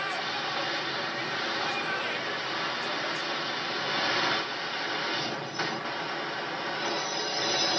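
Earthquake-scene soundtrack from a TV episode playing through a tour tram's monitor speakers: steady dense noise with a louder swell about four and a half seconds in and a sharp knock about a second later.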